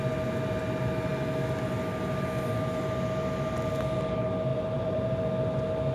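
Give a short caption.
Steady cabin noise of a jet airliner taxiing: the engines running at idle with the cabin ventilation, a low hum under a steady high whine.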